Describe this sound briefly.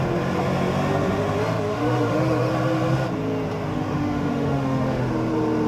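Dirt super late model race car's V8 engine heard from inside the cockpit. It is driven hard around the oval.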